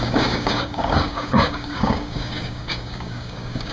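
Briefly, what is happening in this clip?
Two golden retrievers tussling over a tennis ball.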